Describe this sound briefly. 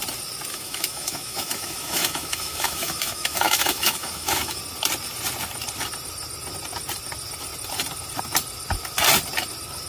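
Split bamboo slats and stakes being handled and knocked together in fence-building: scattered light clicks and clatters.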